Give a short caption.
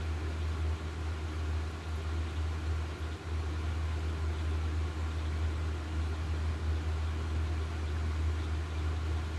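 A steady deep hum with a fainter hiss above it, unchanging throughout.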